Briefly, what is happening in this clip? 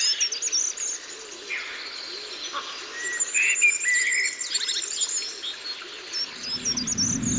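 Small birds chirping and calling, with a thin high trill running through it in stretches.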